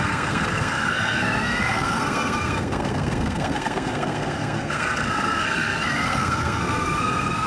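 Radio-controlled car's motor whining up in pitch as it speeds up, holding, then cutting off sharply. The same run-up comes twice, about five seconds apart.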